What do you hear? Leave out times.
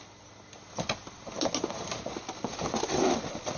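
Scattered light clicks, taps and soft rustling: a cat playing with a dangled string on a rug-covered wooden bench.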